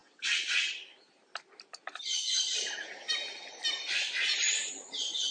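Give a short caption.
Birds chirping and calling: repeated bursts of rapid, high-pitched notes with short pauses between them.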